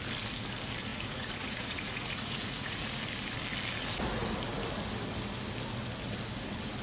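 Shallots, red chilies and halved tomatoes sizzling steadily in hot oil in a frying pan.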